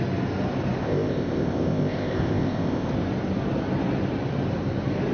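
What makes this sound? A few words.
rumble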